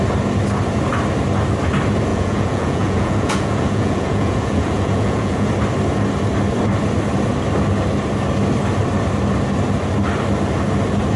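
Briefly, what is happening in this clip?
Hotpoint WMD960 Ultima washing machine in the wash phase of a Cottons 60° cycle: the motor turns the drum with a steady low hum while the small load tumbles in sudsy water. Sharp clicks from the tumbling load now and then.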